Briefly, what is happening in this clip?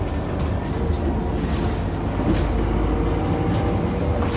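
A Scania K94UB bus's DC9 nine-litre six-cylinder diesel engine running under way, heard from aboard the bus.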